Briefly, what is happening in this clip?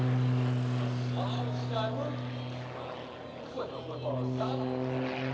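Extra 300 aerobatic plane's six-cylinder engine and propeller running at power.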